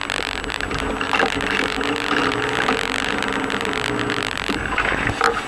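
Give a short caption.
Car engine and road noise heard from inside the car.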